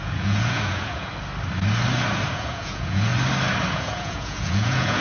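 Ford 4x4 pickup truck's engine running under load as it tows a horse trailer through snow, a low tone rising and falling about once a second.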